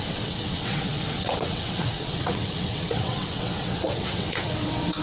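Soft steady sizzle of mashed potato and spices frying in oil in a non-stick kadhai, with a few light clicks.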